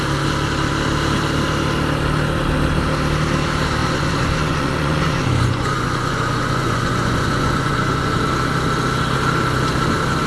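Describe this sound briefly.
Yamaha Vixion motorcycle's single-cylinder engine pulling away from low revs.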